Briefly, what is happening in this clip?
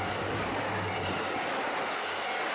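A KiHa 183 series diesel limited express train passing close at speed: a loud steady rush of wheels on rails with diesel engine drone.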